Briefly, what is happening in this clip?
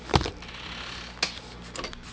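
A domestic cat meowing several times in drawn-out calls.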